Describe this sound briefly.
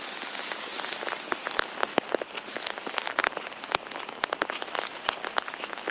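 Steady rain falling on wet pavement: an even hiss with many sharp, irregular ticks of individual drops.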